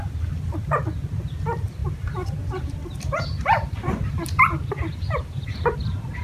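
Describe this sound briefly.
Very young puppy crying.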